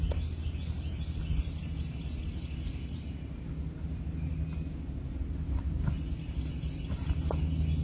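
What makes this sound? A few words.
drill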